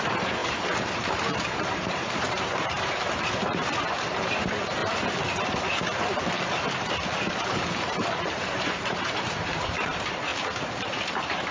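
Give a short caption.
Hailstones pelting down without a break onto a swimming pool, paving and garden beds: a dense clatter of countless small hits over a hiss of falling water.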